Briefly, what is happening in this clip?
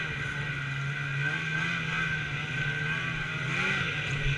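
Snowmobile engine running at a steady cruising speed, its pitch holding nearly even with small rises and dips.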